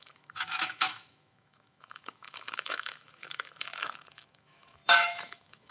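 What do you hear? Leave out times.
Plastic bag of raw beef crinkling and rustling in irregular bursts as it is handled and squeezed empty into a metal container.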